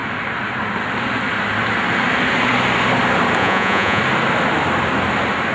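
Street traffic noise: a steady rush of passing cars that swells a little in the middle and drops away at the end.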